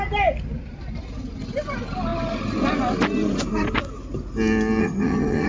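A vehicle horn sounds for about a second near the end, over the low rumble of an idling car engine.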